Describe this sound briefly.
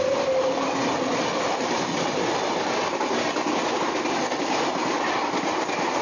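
A passing electric-hauled passenger train rushing by close alongside, heard from the open window of a moving train. Its wheels clatter rapidly over the rail joints.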